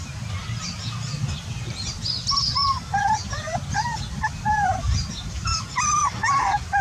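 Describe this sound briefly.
Puppy whimpering.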